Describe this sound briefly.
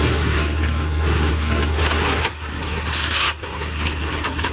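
An engine running steadily.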